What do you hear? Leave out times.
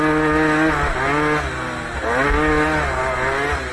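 Off-road vehicle engine revving hard and easing off again and again, its pitch climbing and dropping with each throttle change.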